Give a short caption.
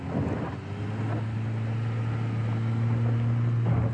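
Pickup truck engine pulling hard at heavy throttle up a steep hill climb.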